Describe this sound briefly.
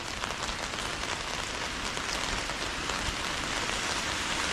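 Steady rain pattering on an umbrella held overhead, a dense hiss dotted with many small drop ticks.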